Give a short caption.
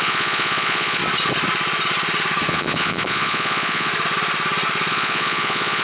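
Weima WM 900 7 hp tiller running steadily under load as its rotary tines churn hard, compacted soil, with a few sharp knocks as the tines strike hard ground.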